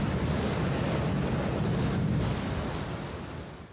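Steady rain falling, with a low rumble underneath, slowly fading out and dying away near the end.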